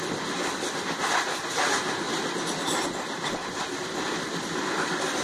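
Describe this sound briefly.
Passenger train running steadily on a steel truss bridge, heard from an open carriage window: a continuous rumble of wheels on rail with scattered sharp clacks from the rail joints.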